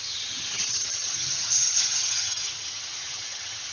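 Pressure cooker on a gas burner hissing steadily as steam escapes under pressure; the hiss swells briefly about two seconds in.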